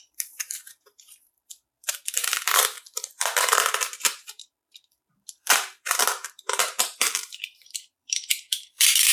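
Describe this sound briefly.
Snap-off utility knife blade cutting through a thick 6 mm foam sheet.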